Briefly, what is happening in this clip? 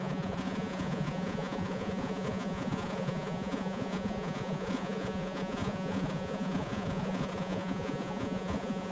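Rice mill machinery running with a steady, even drone and a constant hum.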